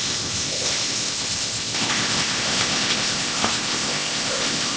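Chicken-skin satay skewers and corn sizzling on a hot grill pan: a steady hiss that gets louder about two seconds in, with a faint click or two of tongs against the pan.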